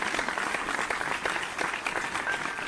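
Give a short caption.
Audience applauding, a dense patter of many hands clapping at an even level.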